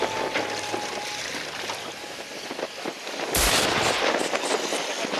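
Wind rushing over the microphone and choppy sea slapping against a small boat, with a crackle of small splashes and ticks, and a sudden loud blast about three and a half seconds in, like a gust hitting the microphone or the hull striking a wave.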